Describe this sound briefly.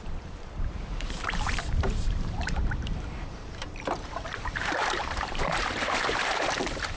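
A small carp thrashing and splashing at the water's surface as it is drawn into a landing net, with irregular bursts of splashing that are busiest mid-way.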